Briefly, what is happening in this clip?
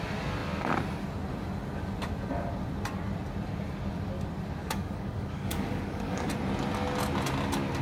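Clicks and knocks of metal and plastic parts of a laser printer being handled and taken apart.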